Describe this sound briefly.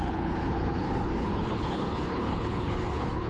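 Onboard sound of a rental go-kart at race pace: its motor runs continuously.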